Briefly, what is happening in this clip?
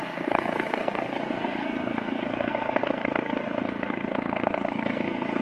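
Eurocopter EC 135 twin-engine helicopter approaching to land, its rotor and turbine sound growing steadily louder as it comes closer. A steady hum of several tones runs through the rotor noise.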